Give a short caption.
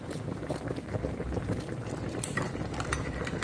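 Chicken pieces boiling in coconut-milk broth in a large wok: steady bubbling with many small pops, over a low rumble.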